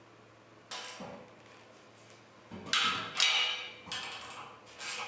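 Aluminium extrusion frame being handled and taken apart: a few sudden metallic clanks and scrapes, about half a second in, loudest around two and a half to three and a half seconds in, and again near the end, over a faint low hum.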